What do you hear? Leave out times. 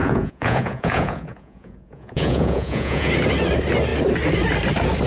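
Radio-controlled off-road truck driving over dirt: several sharp knocks in quick succession, a brief lull.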